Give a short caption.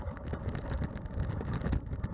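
Mountain bike ridden fast down a dirt forest trail, heard from a camera on the bike or rider: a continuous rumble of tyres over the dirt and wind buffeting the microphone, with constant small knocks and rattles from the bike as it bounces over the ground.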